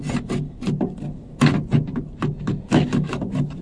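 Irregular plastic clicks, taps and rubbing as a printer's ink pump and capping-station assembly is slid by hand back into the chassis, with sharper clicks about one and a half seconds in and again near three seconds.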